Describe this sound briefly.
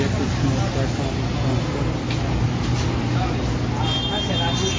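Busy street and workshop ambience: background voices over a steady rumble of road traffic.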